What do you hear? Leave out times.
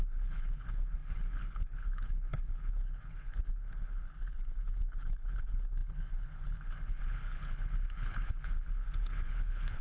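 Downhill mountain bike descending a rough, rocky trail: steady wind rumble buffeting the camera's microphone, with frequent clicks and clatter from the bike rattling over stones.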